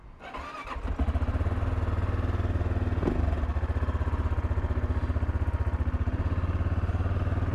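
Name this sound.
motorcycle engine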